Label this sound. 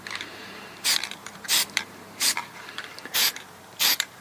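spray can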